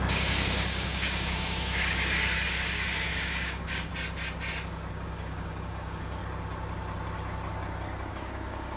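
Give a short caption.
Freightliner Classic XL semi truck's Detroit diesel engine idling with a steady deep rumble.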